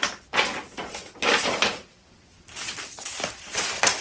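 Paper being handled on a table: a map sheet and a stack of brochures rustling and being set down, in a string of rustles and soft knocks with a short lull a little past halfway.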